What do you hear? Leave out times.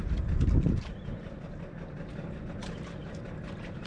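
Steady low rumble of a fishing boat at sea, with wind on the microphone.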